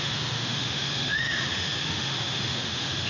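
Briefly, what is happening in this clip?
A steady, high-pitched drone of insects, with a few short calls.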